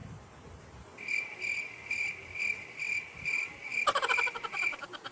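High-pitched chirping calls repeating about twice a second for several seconds, joined near the end by a quick rattling croak, like frogs or insects calling at night.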